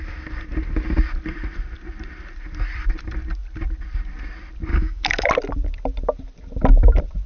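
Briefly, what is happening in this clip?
Underwater sound through an action camera's waterproof housing submerged in a pond: muffled gurgling with scattered dull knocks and low thumps.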